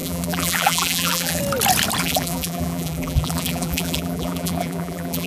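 Seawater splashing and trickling as a fish is rinsed and cleaned by hand in shallow water, in irregular splashes with the biggest about a second in, over a steady low background noise.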